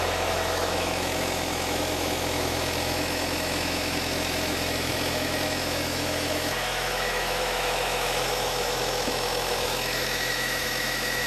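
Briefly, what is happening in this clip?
A 2018 VW Jetta's 1.8-litre turbocharged four-cylinder TSI engine idling steadily on freshly replaced spark plugs.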